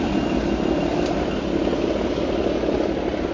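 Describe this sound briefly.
Class 37 diesel locomotive and its short loco-hauled train running away into the distance.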